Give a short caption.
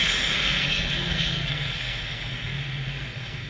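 Snowmobile running along a trail with engine and track noise.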